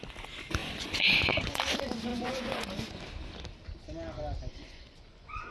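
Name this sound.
dog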